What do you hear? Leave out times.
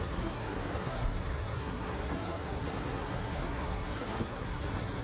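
Waves thrown up by a large iceberg breaking up, surging and churning over a rocky shore in a steady rush of water, with wind buffeting the microphone in gusts.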